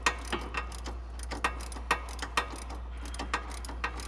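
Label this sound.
ratchet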